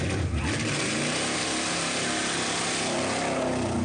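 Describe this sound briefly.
Engine of a lifted Chevrolet S-10 pickup revving as its mud tyres churn through a deep mud pit.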